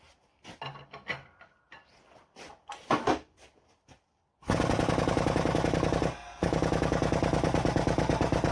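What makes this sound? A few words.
hydraulic press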